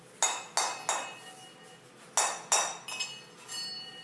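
Sharp metallic knocks on a freshly cast cow bell as its casting runners are knocked off: three strikes about half a second in, two more past the middle, then lighter taps, with the bell ringing on clearly near the end.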